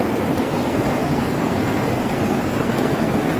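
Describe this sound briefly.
Shallow river rapids rushing steadily over rocks.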